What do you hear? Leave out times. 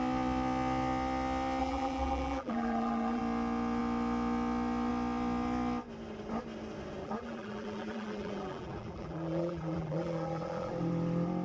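Ginetta G16 sports racer's engine heard from the open cockpit at racing speed.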